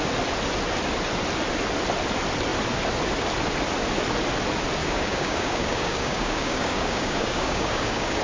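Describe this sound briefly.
Steady, even rush of a waterfall and stream.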